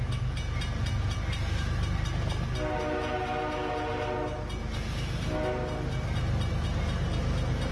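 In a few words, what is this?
locomotive horn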